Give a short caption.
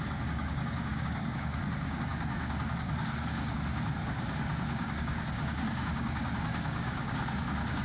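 Old combine harvester running steadily while harvesting rice: a low engine hum that grows louder as the machine approaches.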